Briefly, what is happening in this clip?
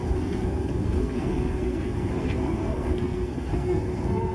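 Prussian T 18 (DR class 78) steam tank locomotive 78 468 rolling slowly past with its coaches: a steady rumble of wheels on rail with hissing steam and a steady tone running underneath.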